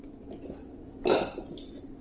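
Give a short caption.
Metal bicycle hub parts and hand tools clinking and clicking as a rear hub is put back together by hand. There are scattered sharp ticks and knocks.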